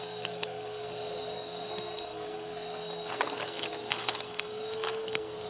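Bissell Helix upright vacuum running on carpet with a steady motor whine, its brushroll picking up crumbs that click and rattle through the nozzle, most densely about three to four seconds in.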